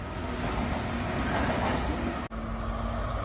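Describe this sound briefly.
A run of British train horns, one train after another, each sounding short two-note high-low blasts, with the rumble of trains running through the station between them. The sound changes abruptly where one recording gives way to the next.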